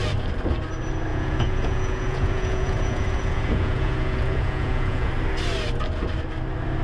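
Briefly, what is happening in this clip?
Bells 4000 firewood processor running, heard from its cab: a steady machine and hydraulic drone.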